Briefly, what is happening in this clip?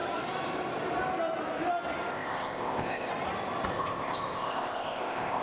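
Fencers' footwork on the piste: repeated short thuds and knocks of feet landing and stamping, over indistinct voices echoing in a large hall.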